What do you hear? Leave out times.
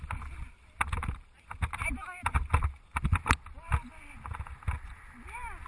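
Wheels rattling and rumbling over a rough, wet gravel track as a dog pulls the rig downhill, with sharp jolts over bumps and wind buffeting the microphone.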